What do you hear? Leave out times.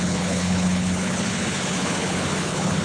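Diesel semi-truck hauling a shipping container, its engine giving a steady low drone under a constant hiss of tyres on a wet road.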